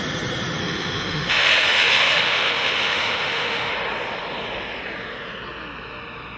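Turbine-powered RC model jet's engine: a loud rushing hiss with a whine that starts suddenly about a second in, then fades and falls in pitch as the jet takes off and climbs away. Before that, a steadier background noise.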